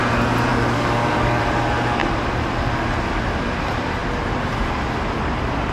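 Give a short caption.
Road traffic on a city street: motor vehicles running past with a steady low engine hum that slowly fades.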